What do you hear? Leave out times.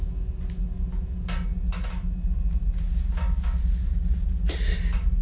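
A low, steady rumble that slowly grows louder.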